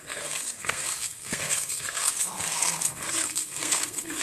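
Hand kneading a raw minced-meat kofta mixture in a plastic bowl: a continuous run of soft, irregular squishing and rubbing.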